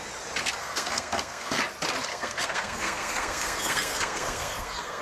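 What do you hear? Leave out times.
Radio-controlled electric cars running on an asphalt track: a steady noisy hiss with scattered clicks, with faint voices in the background.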